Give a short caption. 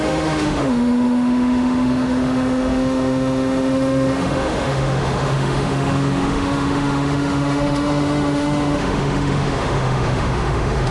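BMW M50B25 2.5-litre straight-six running hard under acceleration in a BMW E28, heard from inside the cabin.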